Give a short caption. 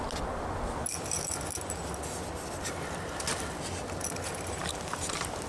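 Small gear being handled by hand: light metallic jingling and a few sharp clicks, as a knife and a fishing rod with a metal lure are handled.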